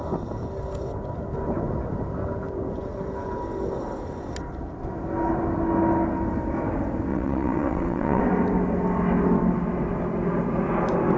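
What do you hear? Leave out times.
Airbus A330neo's Rolls-Royce Trent 7000 turbofans at take-off climb power.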